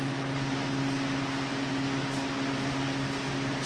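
Steady low machine hum with an even hiss over it, unchanging throughout, and one faint click near the end.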